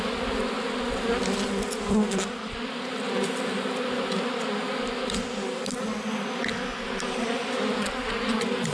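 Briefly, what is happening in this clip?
A swarm of honey bees buzzing in a steady drone as they are brushed into a hive box.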